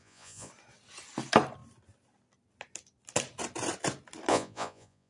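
Cardboard box being handled and opened by hand: scraping and rubbing of the cardboard flaps, with one sharp knock about one and a half seconds in and a quick run of rustles and scrapes near the middle and end.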